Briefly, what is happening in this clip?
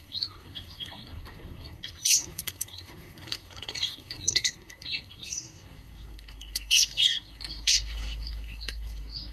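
Lovebirds chirping.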